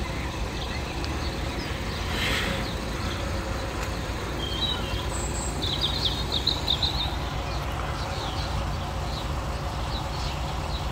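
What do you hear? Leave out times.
Steady low outdoor background rumble.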